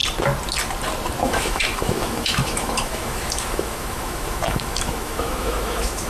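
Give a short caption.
A person slurping instant ramen noodles.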